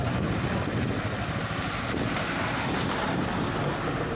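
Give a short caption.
SUV and car engines running in a slowly moving motorcade, with people talking nearby.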